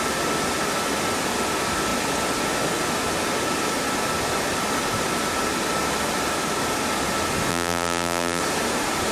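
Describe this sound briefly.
Steady machine-fan noise.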